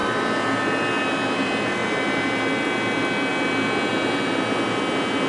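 Takisawa TC-4 CNC lathe running: a steady machine noise carrying several fixed high whining tones, unchanged throughout.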